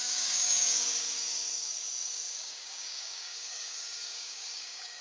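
Art-Tech Falcon 450 FBL radio-controlled electric helicopter in flight: a steady high whine from its brushless motor and spinning rotor, loudest about half a second in, then easing off.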